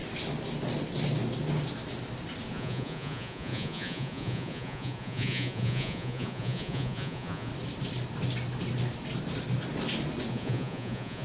Shower rain
A thorough shower in the morning.
Berlin, Germany, 4 October 2009